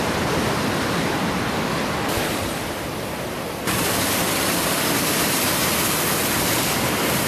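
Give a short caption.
Ocean surf: waves breaking and whitewater rushing, a steady wash of noise.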